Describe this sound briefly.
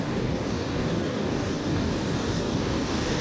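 Ocean surf washing in over the beach, with wind buffeting the microphone.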